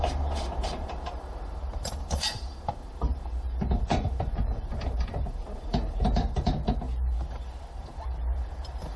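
Hand work on a stripped car dashboard frame and heater-evaporator housing: irregular light clicks, taps and knocks of tools and plastic parts, with a sharper click a little over two seconds in, over a steady low hum.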